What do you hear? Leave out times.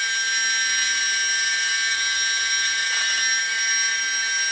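An electric motor running steadily, giving a buzzing whine made of several steady high tones.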